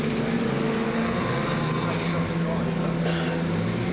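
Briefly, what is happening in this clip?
Engines of several banger racing cars running and revving as they race round the oval, their pitch rising and falling as they lap.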